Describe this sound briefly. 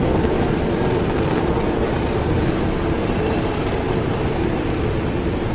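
Noise of a Falcon 9 rocket's first stage, nine Merlin engines, climbing after liftoff.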